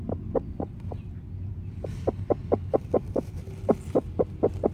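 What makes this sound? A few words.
chicken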